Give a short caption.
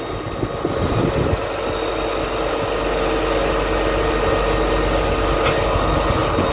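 A fire engine's engine running steadily at its pump, a constant drone under a low rumble of wind on the microphone. Scattered short crackles come through it.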